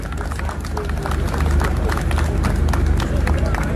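A crowd clapping and applauding, with many irregular hand claps, over a steady low rumble.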